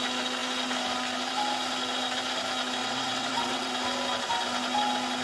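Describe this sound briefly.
Small electric blender's motor running steadily at full speed, its blades grinding shallots, garlic and chillies into a paste.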